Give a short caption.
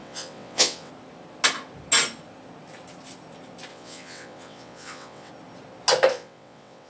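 Sharp clicks and knocks from kitchen items being handled on a countertop.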